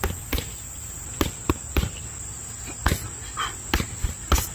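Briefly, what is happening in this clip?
Boxing gloves slapping into focus mitts in quick combinations of two to five sharp punches with short pauses between, over a steady high insect drone.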